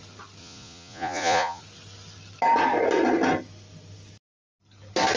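A metal spoon scraping in an aluminium pot of dry minced beef, and the pot's metal lid being put on, metal clinking and clattering on metal in a few separate bursts. The sound breaks off briefly near the end, then another clatter starts.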